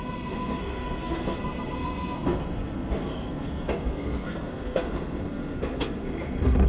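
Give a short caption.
R143 subway train running, heard from the open gap between two cars: constant rumble with rapid clicks over the rail joints, and wheels squealing in three separate spells. A heavy low thump comes late on.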